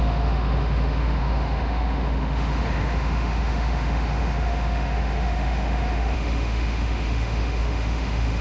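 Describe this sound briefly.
Diesel engines of parked fire trucks idling.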